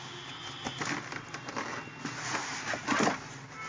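Cardboard box and polystyrene foam packing being handled and pulled apart during unpacking: a run of scraping, rubbing and creaking noises, loudest about three seconds in.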